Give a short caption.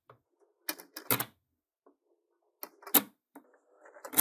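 Small metal magnetic balls clicking and snapping together as rings built from them are set in place, with a light rattle between about five sharp snaps.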